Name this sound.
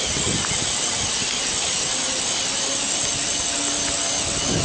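electric motor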